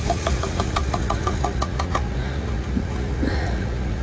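Plastic diamond-painting tray with loose resin drills being handled: a quick run of small clicks and taps, about six a second, for the first two seconds, then a few scattered clicks.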